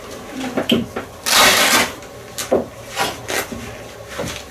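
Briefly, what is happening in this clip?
A blood-pressure cuff being put on and handled.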